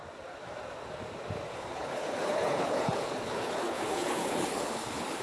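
Several racing carts on steel ball-bearing wheels rolling fast over asphalt, their bearings making a loud grinding rumble. The rumble builds as the carts approach and is loudest as they pass.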